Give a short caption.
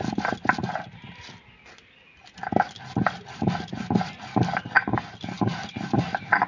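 Stone roller grinding poppy seeds on a stone slab (shil-nora).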